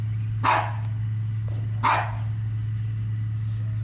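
Pug barking twice, short sharp barks about a second and a half apart, over a steady low hum.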